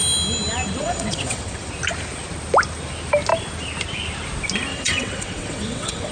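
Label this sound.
outdoor ambience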